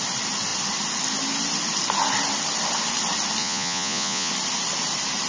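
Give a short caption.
Slices of banana tree stem deep-frying in hot oil in a small camping pot, with a steady sizzle throughout. A metal spoon stirring the slices clicks a few times against the pot.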